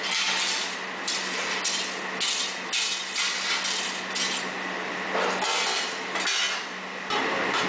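Small metal tools and parts clinking and clattering as they are gathered by hand off the floor into a tray, a sharp clink every half second or so, dying away about six seconds in.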